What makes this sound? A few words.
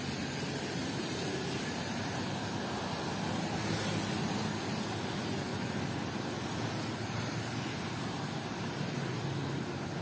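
traffic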